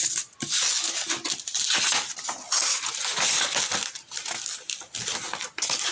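A sheet of A4 paper being handled and folded into a paper airplane, crinkling and rustling in short, irregular bursts.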